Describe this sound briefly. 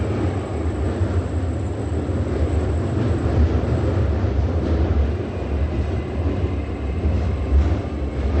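Jubilee Line 1996 Tube Stock train heard from inside the carriage, running through the tunnel: a steady motor whine with tones that drift slowly down over wheel and track noise.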